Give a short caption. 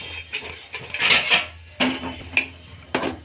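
Metal spoon scraping and clinking against an aluminium pot as diced turnip is stirred, in irregular clicks and knocks. A steady low hum runs underneath.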